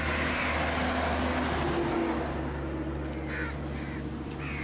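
A steady low engine hum, with a few short high-pitched calls about three and a half seconds in and again near the end.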